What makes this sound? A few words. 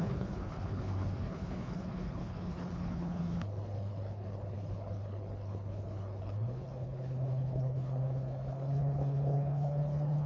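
car engine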